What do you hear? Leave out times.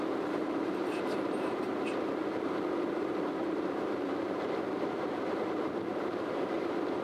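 Steady drone of a car travelling along a highway, heard from inside the cabin: tyre and road noise mixed with the engine, holding an even pace throughout.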